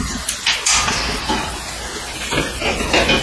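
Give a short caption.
Irregular plastic clicks, knocks and rustling from the LED wafer downlight's junction box being handled and pushed up into the ceiling hole.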